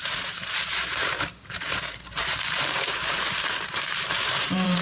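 Gift wrapping crinkling and rustling as it is pulled open by hand, with a brief pause about one and a half seconds in.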